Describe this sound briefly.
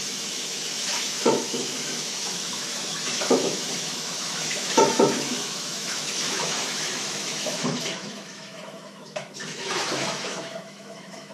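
A kitchen tap turned on.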